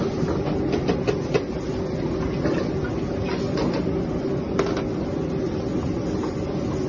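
Stir-frying in a wok at a commercial kitchen range: a steady loud rushing noise with a hum running under it, and scattered clinks and scrapes of the metal spatula against the wok.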